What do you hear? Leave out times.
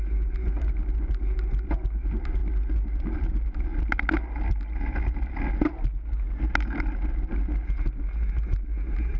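Wind rushing over the microphone of a camera on a racing road bike, with the tyres rumbling steadily over a concrete parking-garage floor. A few brief sharp clicks or squeaks break through now and then.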